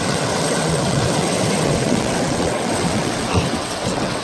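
Toyota 4Runner ploughing through a muddy puddle: a steady rush of splashing water and spray with the engine faintly under it, fading near the end as the truck passes.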